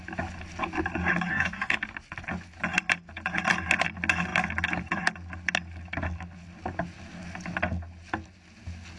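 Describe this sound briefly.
The luffing sail and loose sheets of a beached Pati Català catamaran flapping and whipping in strong wind. Their rapid, irregular cracks and slaps sit over a steady low rumble of wind on the hull-mounted microphone, with breaking surf.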